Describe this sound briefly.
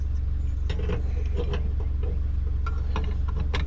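A 4x4's engine idling with a steady deep hum, while a steel shackle and snatch block clink now and then as they are fitted to the tow hitch.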